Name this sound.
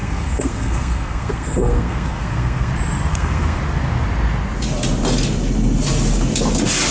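storage bins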